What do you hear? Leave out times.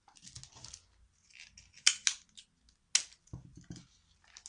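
Clear plastic cover crinkling and rustling as it is folded around a small souvenir, like gift wrap.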